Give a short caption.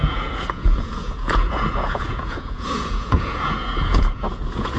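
Two people grappling in a car's front seats: bodies and clothing scuffling, rubbing and bumping against the seats, seat belts and door, heard close up from inside the car's cabin, with many irregular knocks and scrapes.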